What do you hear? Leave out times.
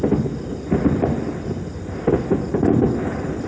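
Aerial fireworks shells bursting.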